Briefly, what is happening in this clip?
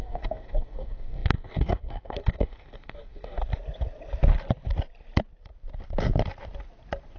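Muffled underwater sound picked up through a GoPro's waterproof housing held under river water: sloshing, gurgling water with many knocks and scrapes against the housing.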